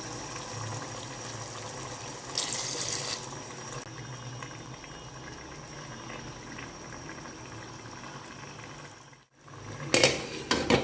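Pot of chicken in liquid simmering on a gas stove, a steady low bubbling hiss, with a brief rushing burst about two and a half seconds in. Near the end come a few loud, sharp clatters as the glass pot lid is handled.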